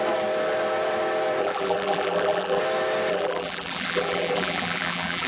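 Steam whistle of Baldwin-built steam locomotive No. 73 blowing a chord of several notes: a long blast, a short one about three and a half seconds in, and another long one starting near the end, over a steady hiss of escaping steam.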